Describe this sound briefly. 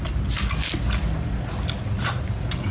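A person biting and chewing grilled catfish, with scattered crisp clicks and crunches.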